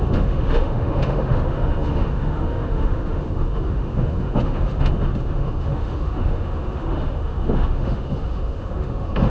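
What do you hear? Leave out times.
A car driving slowly over a rough, potholed road, heard from inside the cabin: a steady low rumble of engine and tyres with scattered knocks and rattles as the suspension and body take the bumps. A faint steady high whine runs underneath.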